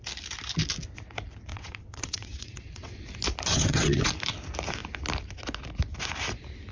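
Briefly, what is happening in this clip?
Paper sticker-pack wrappers being torn open by hand, in a series of short rips and crinkles.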